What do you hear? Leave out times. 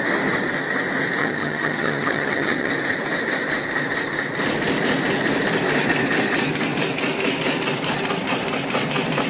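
High-speed cake packaging line running at about 280 packs a minute: a loud, steady machine clatter with a rapid, even ticking rhythm.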